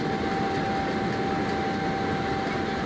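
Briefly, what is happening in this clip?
Steady cabin noise inside a passenger jet airliner: engine and air rush with a constant whine.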